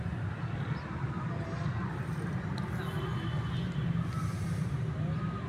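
Steady low rumble of outdoor background noise, with a few faint short chirps over it.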